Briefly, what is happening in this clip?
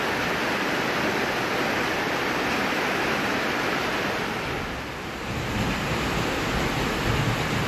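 Heavy rain drumming steadily on a corrugated metal roof, heard from inside the house.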